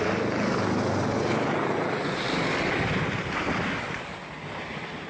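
Helicopter running close by, its rotor blasting a dense rushing downwash over the microphone; the rushing eases off somewhat near the end.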